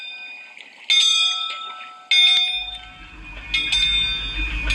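Bell-like chimes struck five times, about every second and a half, each ringing out and fading. A low rumble begins about two and a half seconds in under the chimes.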